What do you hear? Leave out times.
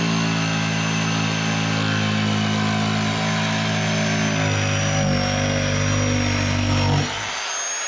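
Corded jigsaw cutting through a sheet of plywood along a traced line.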